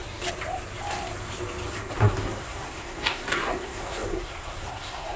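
Birds calling with short, low, wavering calls, repeated several times, with a few light knocks in between.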